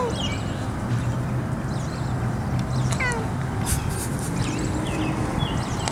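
Domestic cat meowing twice from inside a pet stroller, each meow falling in pitch, over a steady low rumble of the stroller rolling along a paved path.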